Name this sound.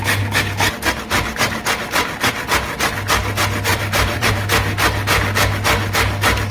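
box grater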